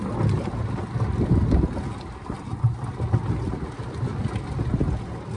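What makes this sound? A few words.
wind noise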